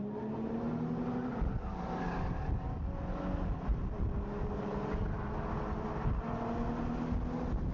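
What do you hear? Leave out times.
Car engine heard from inside the cabin, accelerating hard on track.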